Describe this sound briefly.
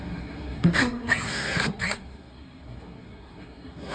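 Cordless drill-driver running in short bursts on the screws of a sheet-metal panel, its motor whine rising in pitch as it spins up: two main runs and a shorter one between them.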